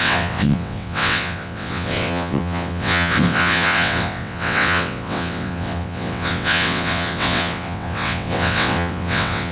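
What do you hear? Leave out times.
Dishes and utensils clinking and knocking at irregular intervals, over a steady low hum.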